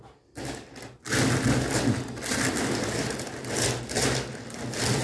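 Toy boxes and packaging being handled: a continuous crinkling, rustling noise that starts about a second in.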